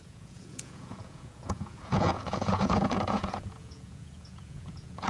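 Close rustling and scraping of handled gear right at the microphone. It is loudest for about a second and a half near the middle and rises again at the end, over a low steady rumble.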